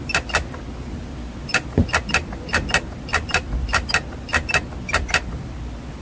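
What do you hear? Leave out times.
Small plastic figure toy clicking and ticking irregularly.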